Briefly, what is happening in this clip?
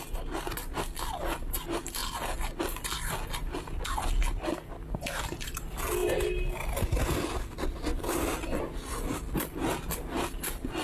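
Close-miked biting and chewing of refrozen ice blocks coated in buckwheat powder: a dense, continuous run of crisp, crackling crunches.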